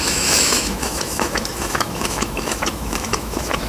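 Close-miked chewing of raw red bell pepper, with irregular crisp crunches and wet clicks.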